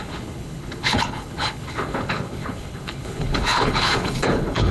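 A few short scrapes and rubs of sheet-metal roof trim being handled and fitted at the roof edge, sparse at first and more frequent from about three seconds in.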